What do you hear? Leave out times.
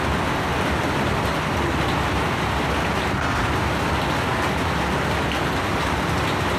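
Steady rain falling, an even hiss of drops.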